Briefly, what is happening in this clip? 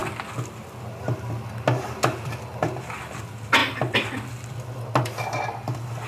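Hands mixing a stiff onion-and-gram-flour pakoda mixture in a stainless steel bowl: irregular clinks, knocks and scrapes against the steel, over a steady low hum.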